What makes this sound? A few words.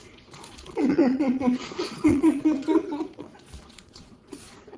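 laughter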